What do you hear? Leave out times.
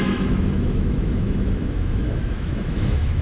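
Wind buffeting the microphone of a moving electric scooter, a steady low rumble mixed with city traffic noise.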